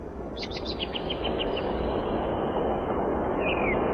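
Birds chirping faintly over a soft outdoor ambience that slowly swells: a quick run of about eight short chirps about a second in, then a single falling call near the end.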